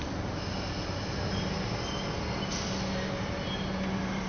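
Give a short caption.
Comeng electric suburban train approaching and drawing into the platform.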